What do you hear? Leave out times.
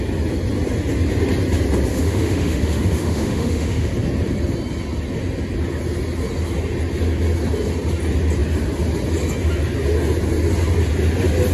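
CSX train rolling past.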